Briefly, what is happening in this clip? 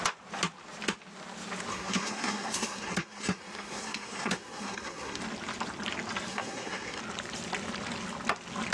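Beef pieces sizzling and frying in oil in a large aluminium cooking pot over a wood fire. A long ladle knocks and scrapes against the pot as the meat is stirred, giving a string of sharp knocks.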